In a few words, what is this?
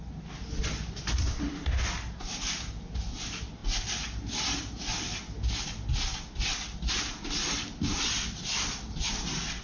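paintbrush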